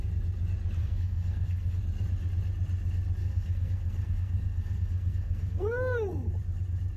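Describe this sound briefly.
The 1978 Chevrolet C10's 350 small-block V8 on a cold start after sitting for months.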